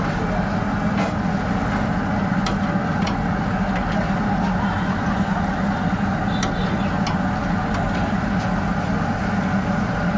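Chicken kababs deep-frying in a large pan of oil, a steady loud sizzle under a low roar, with scattered sharp crackles of popping oil.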